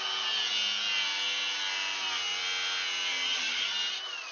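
Cordless grinder cutting through the rusted exhaust pipe: a steady high whine over the hiss of the disc grinding metal. Its pitch drops slightly near the end, and it stops just after.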